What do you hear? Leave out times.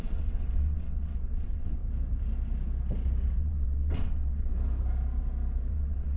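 Boat engine running steadily, its sound mostly low, while another boat is pushed alongside a grid.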